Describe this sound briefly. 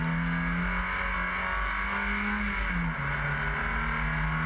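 BMW 318is rally car's four-cylinder engine driven hard along a rally stage.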